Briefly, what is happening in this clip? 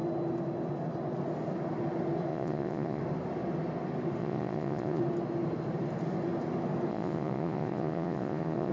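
Steady drone of a 1997 Steyr SL 12 bus with a Volvo diesel engine, running at cruising speed and heard from inside the passenger cabin together with road and tyre noise.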